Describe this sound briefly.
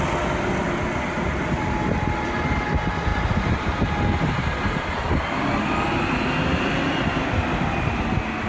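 City street traffic.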